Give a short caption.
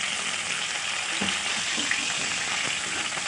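Bata fish (small carp) frying in oil in a metal kadai on a low-to-medium flame, a faint steady sizzle. A few light taps of a metal spatula against the pan as the fish are turned.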